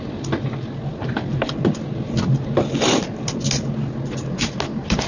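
Crinkly plastic wrapping being peeled off a Mini Brands capsule ball, the hard plastic shell clicking as fingers work at it: scattered short clicks and crackles, with a longer rustle about two and a half seconds in.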